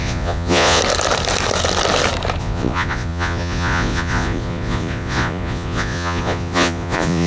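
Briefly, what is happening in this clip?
Potting soil being scooped and stirred in a plastic bucket with a plastic scoop and gloved hands: gritty crunching and rustling in two longer spells.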